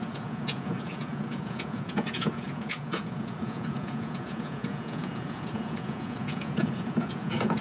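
Metal ladle clinking and scraping against a steel cooking pot, with the pot lid handled, as stew is served onto rice: a few short, sharp clinks spread through, with a cluster near the end. Underneath runs a steady low hum.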